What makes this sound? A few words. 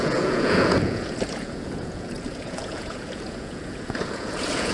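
waves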